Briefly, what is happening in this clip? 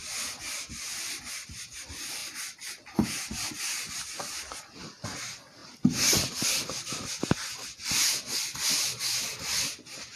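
Whiteboard duster wiping marker ink off a whiteboard in quick, repeated back-and-forth strokes, pausing briefly a couple of times. It opens with a sharp knock.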